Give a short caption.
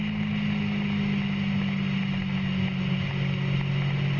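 Honda RC51's V-twin engine running at a steady highway cruise, with wind and road noise rushing past.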